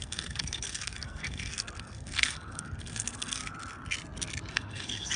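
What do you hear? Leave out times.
Wet shingle and pebbles on the Thames foreshore crunching and scraping as they are stepped on and moved about, in irregular clicks and crunches over a steady low rumble.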